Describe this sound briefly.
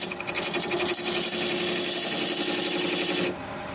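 A wood lathe spinning a very hard, dense Red Mallee burl, with a recess tool cutting a dovetail into it: a loud, rough scraping cut over the lathe's steady hum.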